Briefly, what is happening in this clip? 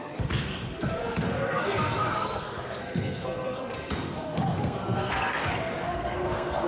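Volleyball rally in a large gym.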